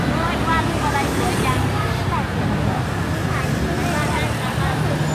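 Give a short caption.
Busy city street traffic: a steady rumble of cars and motorbikes passing on the road, with scattered voices of passers-by.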